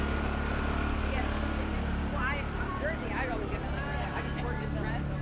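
Two Honda portable inverter generators running together, linked to power a food truck: a steady low hum that slowly grows fainter.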